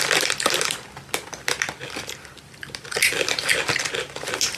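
Crunchy ring-shaped chips being chewed with the mouth close to the microphone: a dense crackling crunch in two spells, at the start and again about three seconds in.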